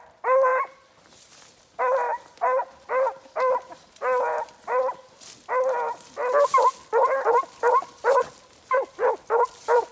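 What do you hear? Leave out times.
Beagle hounds giving tongue as they run a rabbit's scent line.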